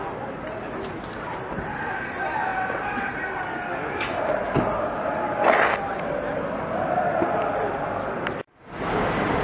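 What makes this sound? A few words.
voices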